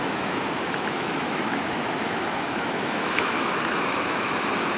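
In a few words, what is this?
surf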